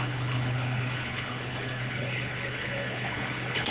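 Cup screen printing machine running with a steady low motor hum, a few light clicks, and one sharp mechanical clack near the end.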